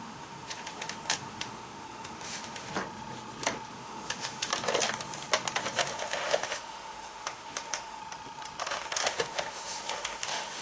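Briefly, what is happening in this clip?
Light plastic clicks and rattles of a Kamen Rider Ryuki toy belt and Dragvisor being handled, scattered and irregular, over a faint steady hum.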